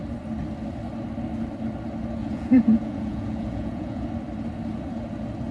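Steady low hum of a vehicle engine idling nearby. A single short, louder sound comes about three seconds in.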